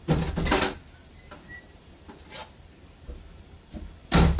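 Kitchen items being handled: a brief scraping rattle just under a second in, then a louder clatter near the end.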